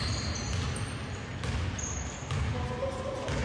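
A basketball being dribbled on an indoor court, with players' sneakers squeaking briefly and high on the floor, over the steady low rumble of a large hall.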